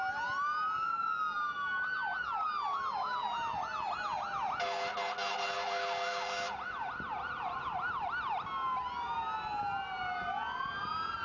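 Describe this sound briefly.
Many fire truck sirens sounding at once, overlapping slow wails with fast yelping warbles and swooping rises and falls.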